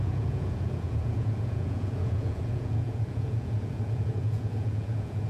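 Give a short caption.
Diesel drone of a 2011 NABI 40-SFW transit bus's Cummins ISL9 inline-six engine, heard from on board, running steadily as a deep, even rumble.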